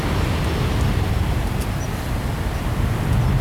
青岐, Lieyu Township - sound of the waves
Sound of the waves
Zoom H2n MS +XY